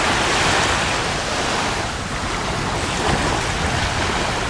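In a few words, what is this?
waves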